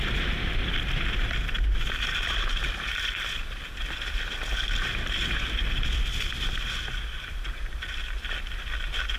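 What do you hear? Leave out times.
Mountain bike rolling fast downhill on a snowy, muddy singletrack.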